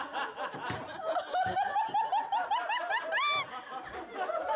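Audience laughter in quick repeated bursts, with a short high-pitched rising squeal of laughter a little after three seconds in.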